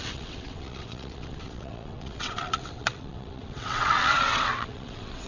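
Plastic toy dump truck pushed by hand through coarse sand: gritty scraping with a few sharp clicks, and a louder scrape about four seconds in, over a steady low rumble.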